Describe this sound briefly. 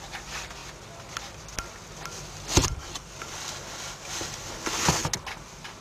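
Two kittens play-fighting on a fabric cushion: scuffling and rustling with small scratchy clicks, and two sharper thumps.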